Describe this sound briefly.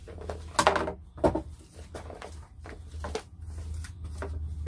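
Scattered light knocks, taps and rustling as a small pumpkin and toys are handled on a plastic toy table covered with a thin sheet.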